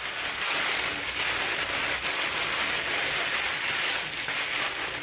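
Orange tissue-paper gift wrapping crinkling and rustling as it is pulled open by hand.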